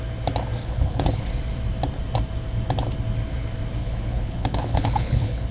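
Computer mouse clicking while working in a spreadsheet: about a dozen short sharp clicks, several in quick pairs, scattered irregularly over a low steady hum.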